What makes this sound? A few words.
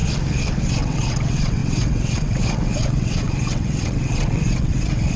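animal call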